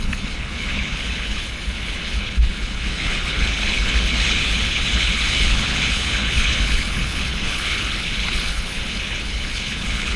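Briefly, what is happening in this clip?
Skis sliding and turning through wet, heavy spring slush: a steady hiss that swells and fades. Wind buffets the microphone as a low rumble.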